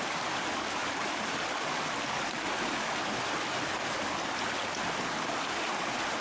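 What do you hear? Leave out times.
Shallow river rushing steadily over rocks, a continuous watery hiss.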